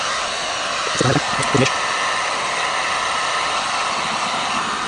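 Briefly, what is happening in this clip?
Electric hot air gun blowing a steady rush of air to dry fresh grey paint on a wooden model fuselage.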